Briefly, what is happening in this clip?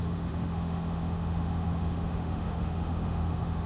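Benelli TNT 125's single-cylinder four-stroke engine running under way.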